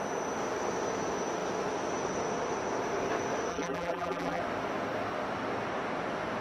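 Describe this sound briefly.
Airbus A330 jet noise on the apron.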